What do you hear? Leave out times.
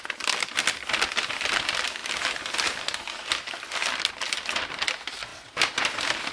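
Stiff brown kraft packing paper rustling and crinkling as it is pulled out of a cardboard box and unfolded. It begins with scattered quiet crackles.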